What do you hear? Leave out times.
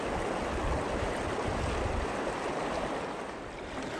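River current running steadily over a fast shallow stretch.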